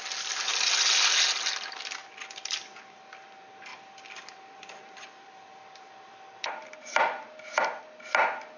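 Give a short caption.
Water boiling hard in a pot, with several rushes of bubbling.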